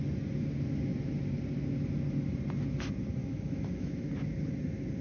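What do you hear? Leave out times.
Automatic car wash machinery running: a steady low rumble with a constant hum, and a few short sharp ticks.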